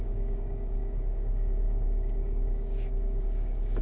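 Car engine idling steadily, heard from inside the cabin, left running to warm up.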